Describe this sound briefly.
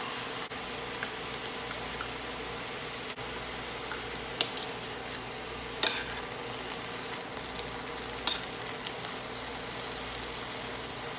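Broccoli florets sizzling steadily in an oiled stainless-steel frying pan, with a faint steady hum underneath.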